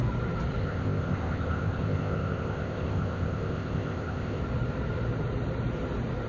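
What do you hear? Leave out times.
Subway car running, heard from inside: a steady low rumble and hum.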